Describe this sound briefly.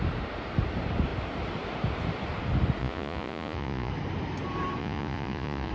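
Steady rushing of Barron Falls heard across the gorge.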